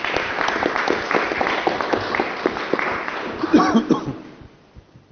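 Audience applauding, a dense patter of claps that fades out about four and a half seconds in. A short vocal sound about three and a half seconds in is the loudest moment.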